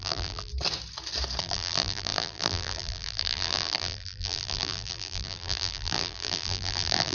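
Bubble wrap and plastic packaging crinkling and crackling in irregular bursts as it is cut open and pulled off a new laptop screen.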